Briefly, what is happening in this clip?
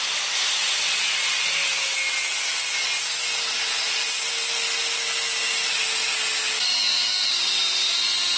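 Corded cutoff tool's abrasive wheel cutting through a hardened-steel socket clamped in a vise.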